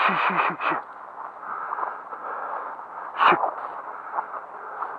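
Dry grass and brush rustling steadily as someone pushes through it on foot. A quick run of four short calls falling in pitch in the first second, and one more sharp call about three and a half seconds in.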